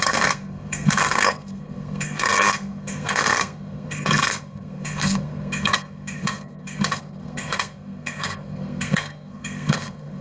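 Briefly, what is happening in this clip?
MIG welder laying a row of short stitch welds along the steel seam of a car's front wing.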